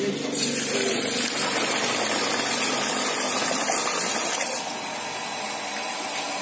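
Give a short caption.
Jet Power electric water pump running steadily, with water gushing from its outlet pipe into a tub.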